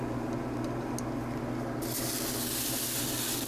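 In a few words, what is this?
plastic bag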